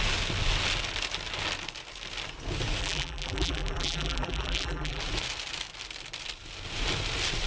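Heavy rain beating on a car's roof and windshield, heard from inside the cabin while driving, a steady hiss that swells and eases every second or two.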